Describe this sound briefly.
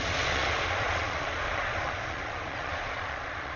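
Embraer E195-E2 jet airliner coming in to land.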